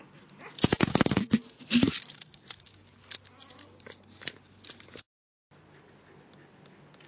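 Close rustling and crackling of cloth rubbing against the microphone: a loud dense run for about a second and a half, then scattered clicks. The sound cuts out for half a second near the end.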